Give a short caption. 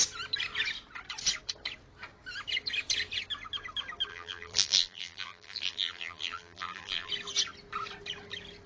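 Budgerigars chattering and warbling in a dense stream of rapid chirps and squawks, the breeding-season chatter used to bring pet budgies into breeding condition.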